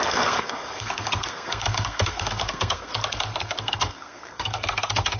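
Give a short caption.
Water rushing along a narrow irrigation channel.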